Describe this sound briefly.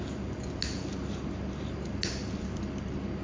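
Steel nail nippers snipping through a toenail.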